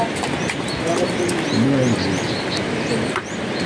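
Stones knocking together as they are handled and stacked into a dry stone wall, a few sharp clacks, the clearest near the end. Small birds chirp in short rising calls throughout.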